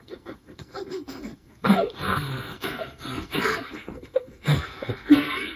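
Muffled laughter and breathing through a mouth stuffed with marshmallows, in breathy bursts starting about two seconds in.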